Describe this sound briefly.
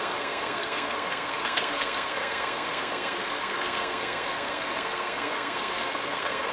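Turkey patties frying in sauce in a nonstick pan: a steady sizzle with a few small pops, over a steady hum.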